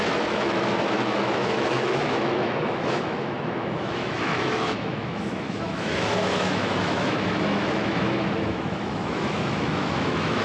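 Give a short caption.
Monster truck engines revving hard as the trucks drive the dirt track.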